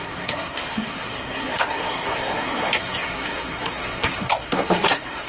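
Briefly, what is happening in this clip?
Sharp clicks and knocks as a Xantrex Freedom XC 2000 inverter/charger is switched on at its front-panel button and handled.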